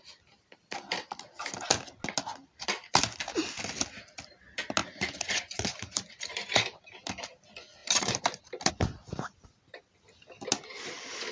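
Handling noise from a plastic DVD case being opened and a disc pressed off its centre hub: irregular clicks, snaps and rustles close to the microphone, with a longer scraping rustle near the end.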